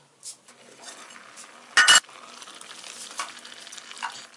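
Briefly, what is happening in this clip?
Banana leaves rustling and crinkling as they are pressed and folded into an aluminium cooking pot.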